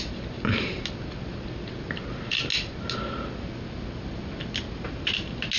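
Small metal parts of a Rob Allen Vecta 2 speargun trigger mechanism clicking and tapping as the trigger is fitted and worked into place by hand. A few light, separate clicks: one pair close together near the middle and a few more near the end.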